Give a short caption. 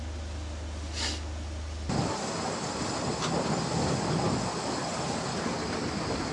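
Narrow-gauge steam train moving, a dense rushing train-and-steam noise that builds gradually louder.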